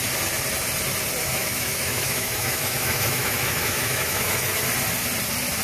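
RealTech M96 seed color sorter running: a steady machine hum with a strong hiss over it as seeds stream down its chutes.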